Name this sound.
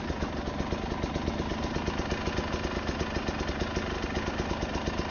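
dirt bike engine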